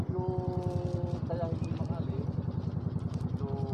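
Motorcycle engine idling close by with a fast, even pulse, fading just after the end. A man's voice with drawn-out vowels sounds over it.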